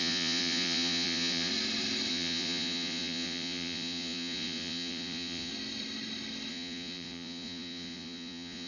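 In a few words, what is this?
combine harvester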